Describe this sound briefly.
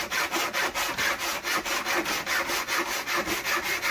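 Hacksaw cutting through a threaded 1/4-20 bolt held in a clamp, the blade going back and forth in rapid, even strokes.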